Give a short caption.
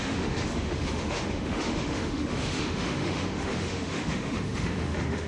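Freight cars (tank cars, covered hoppers and a flatcar) rolling past close by: a steady rumble of steel wheels on rail, with scattered clacks as the wheels cross rail joints.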